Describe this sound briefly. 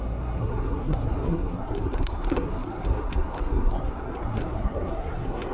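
An e-bike being ridden under pedal assist.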